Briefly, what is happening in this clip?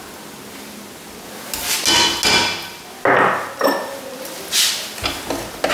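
A metal ladle knocks and clinks against a cooking pot and a ceramic cup while thick sorghum cream is ladled out.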